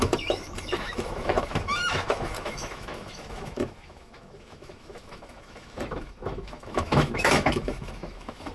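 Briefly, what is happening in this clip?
Side-by-side utility vehicle driving over rough ground, with continuous rattling and clattering from its frame and load.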